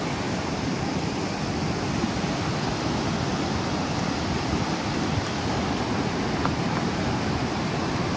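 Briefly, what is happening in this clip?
Loud, steady rush of a muddy mountain stream in flood, pouring down over rocks and small falls, swollen by heavy rain.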